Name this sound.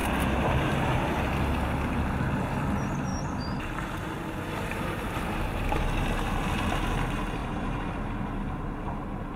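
car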